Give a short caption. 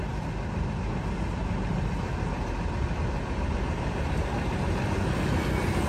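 Diesel engine of a Sugeng Rahayu intercity bus running at low revs as the bus pulls away slowly.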